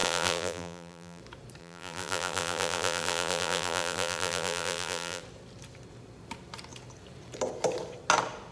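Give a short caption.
Zucchini being grated on a flat hand grater: fast, steady rasping strokes in three long runs with two short pauses.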